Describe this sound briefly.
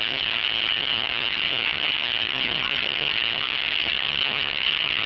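Industrial metal shredder running and shredding aluminium scrap such as engine blocks and car wheels: a steady, loud din with a strong high hiss and faint scattered knocks.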